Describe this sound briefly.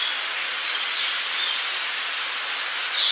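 Several small songbirds chirping and singing in short, varied phrases over a steady hiss.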